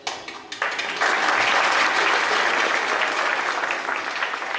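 A crowd applauding: a few scattered claps at first, swelling into full applause about a second in, then slowly tapering off.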